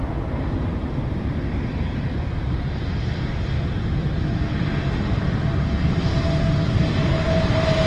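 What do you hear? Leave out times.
Airbus A320neo-family airliner's jet engines roaring through the landing rollout after touchdown. The roar builds.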